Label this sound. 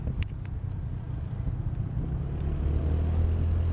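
motorbike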